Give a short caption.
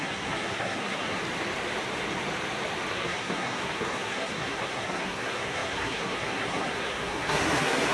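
Flowing stream water rushing steadily.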